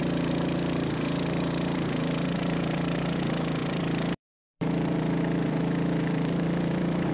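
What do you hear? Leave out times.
Small wooden boat's engine running steadily at speed, loud and even, with a rough, knocking edge.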